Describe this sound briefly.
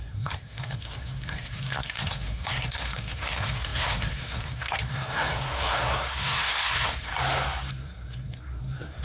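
Wet white lime and colour stones crunching and crumbling as hands squeeze them under milky water, with splashing and sloshing in the bowl. The sound comes in irregular bouts with brief louder peaks.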